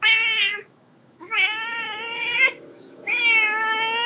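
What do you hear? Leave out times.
Domestic cat meowing and yowling over and over.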